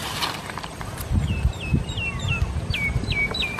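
A bird calling a quick run of short whistled notes, each falling in pitch, about three a second, starting about a second in. Underneath, low dull knocks and scraping from a wooden pole being worked into a burrow in dry earth.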